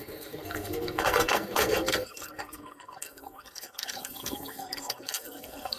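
Handling noise from an old cast-iron sewing machine head being worked on and tipped back on its wooden table: a quick cluster of loud knocks and clicks about a second in, then a few quieter clicks.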